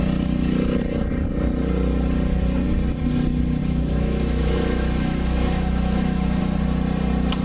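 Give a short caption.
Large engine running steadily at idle: a low, even hum with many overtones.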